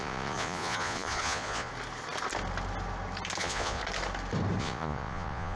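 Plastic trash bags and packaging crinkling and crunching as someone steps and rummages through a dumpster's rubbish, in irregular crackles with a heavier thump about four and a half seconds in. A steady low hum runs underneath.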